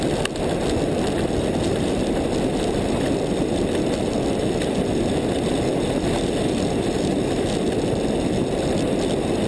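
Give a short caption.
Steady rushing noise of sliding down a groomed ski slope: the runners scraping over snow, mixed with wind on the microphone.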